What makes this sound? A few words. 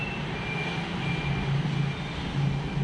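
vehicle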